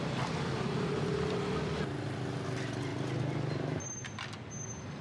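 Street traffic with a motor vehicle's engine running close by, a steady hum that stops about three and a half seconds in, followed by a couple of short high squeaks.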